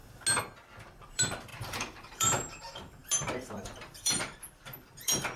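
Chime tower bells played from the lever console one note at a time, about one stroke a second, each note at a different pitch. Every stroke starts with a sharp clunk of the playing lever and wire mechanism, then the bell rings on.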